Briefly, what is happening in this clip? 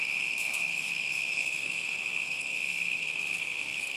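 Crickets chirping in a steady, unbroken high-pitched chorus.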